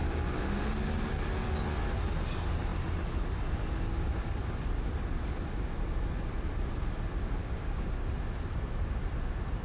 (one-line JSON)
{"title": "精忠新村, East Dist., Hsinchu City - in the old community alley", "date": "2017-10-06 18:00:00", "description": "Has been removed in the old community alley, traffic sound, The school bells, Binaural recordings, Sony PCM D100+ Soundman OKM II", "latitude": "24.80", "longitude": "120.99", "altitude": "56", "timezone": "Asia/Taipei"}